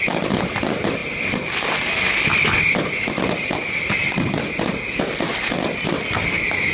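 Fireworks display: aerial shells and firecracker-type effects going off in quick succession, a dense run of bangs over a steady high-pitched whistle.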